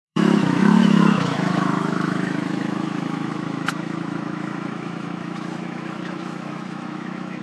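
Motor engine running steadily. It starts abruptly after a short dropout, is loudest at first and slowly fades, with a single sharp click near the middle.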